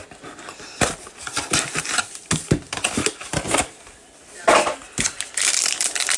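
Cardboard trading-card box being opened and handled, with a run of light clicks and knocks from the flaps, then a foil card pack crinkling as it is handled and started open near the end.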